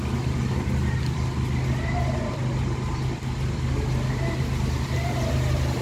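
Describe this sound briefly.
A steady low hum of an engine or motor running at a constant speed, over an even rush of wind through the trees.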